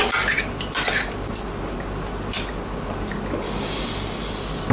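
Metal clinks and taps on a stainless steel mixing bowl while eating from it: a few short sharp clicks in the first three seconds, then a dull knock near the end.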